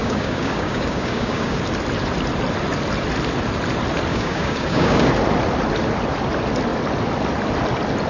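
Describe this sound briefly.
Fast-flowing river water rushing steadily, an even broad rush with no pauses.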